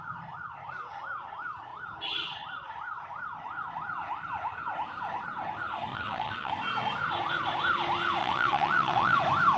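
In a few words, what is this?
siren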